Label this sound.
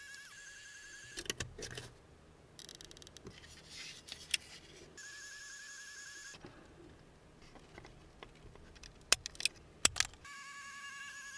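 3D pen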